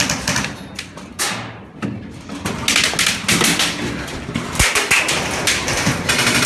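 Airsoft guns firing in rapid full-auto bursts, a fast clatter of shots: one burst at the start, another about two and a half seconds in, and more from about four and a half seconds in.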